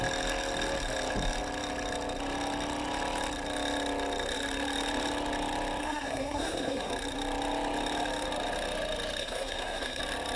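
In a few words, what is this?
electric motor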